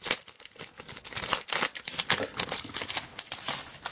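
Shiny foil trading-card pack wrapper crinkling and tearing as it is pulled open by hand, an irregular run of sharp crackles that stops just before the end.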